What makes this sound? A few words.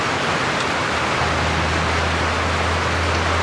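rain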